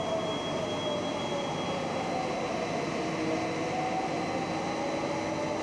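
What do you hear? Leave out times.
Tongda TDW 350D extrusion blow moulding machine running through a moulding cycle.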